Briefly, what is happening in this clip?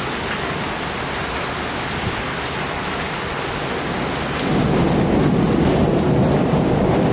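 Heavy thunderstorm rain falling steadily.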